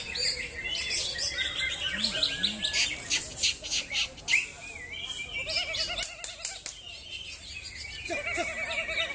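Several green leafbirds (cucak hijau) singing at once: a dense tangle of loud chirps, whistles and rapid trills.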